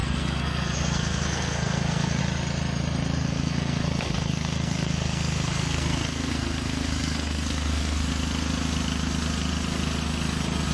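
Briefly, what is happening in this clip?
Small petrol engine of a walk-behind radial-brush sweeper running steadily.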